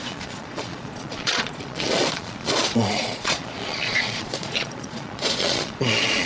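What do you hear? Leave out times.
Scattered metallic clicks, clinks and scrapes of a combination wrench and hand tools working the bottom 12 mm bolt of a clutch slave cylinder.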